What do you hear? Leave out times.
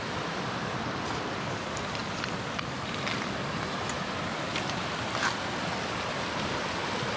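Steady rush of creek water pouring over rocks into a pool, with a few light clicks and taps on top.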